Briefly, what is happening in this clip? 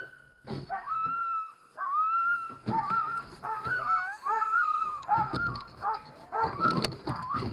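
Sled dogs yelping and whining in short, sharply rising calls.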